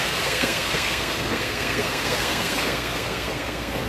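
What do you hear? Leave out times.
Belanger car wash tunnel running: cloth wraparound brushes scrubbing a car over a steady hiss of spraying water.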